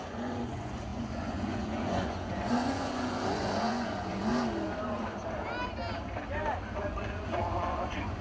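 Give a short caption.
Winged sprint cars' V8 engines running on a dirt oval during pace laps behind the pace car, revs rising and falling.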